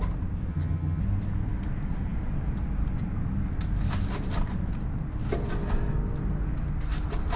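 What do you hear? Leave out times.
Chef's knife cutting tempura-fried sushi rolls into pieces on a wooden cutting board: many irregular taps and clicks of the blade meeting the board, over a steady low hum.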